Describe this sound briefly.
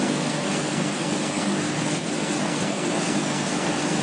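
Wood pellet production line machinery running: pellet mills, conveyor and dust-collection equipment making a loud, steady din with a low hum.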